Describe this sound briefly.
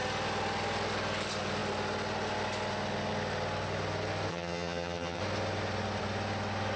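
Engine of a new Ferris mower running steadily.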